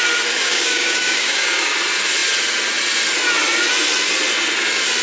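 TACKLIFE PPGJ01A variable-speed polisher running on its lowest speed with a sandpaper disc, grinding a bevel into the edge of a wooden board. A steady motor whine sits over a loud sanding hiss, and the whine wavers a little in pitch.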